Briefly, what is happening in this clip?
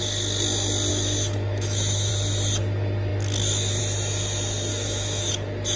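Electric sharpening machine for scissors and clipper blades running with a steady low hum.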